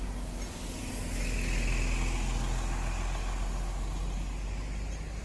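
Heavy diesel engine of a bus running close by, a deep rumble that swells to its loudest about two seconds in and then eases, over steady road traffic.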